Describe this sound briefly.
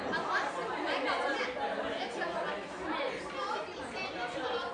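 Many overlapping voices of students chattering at once in a classroom, with no single voice standing out.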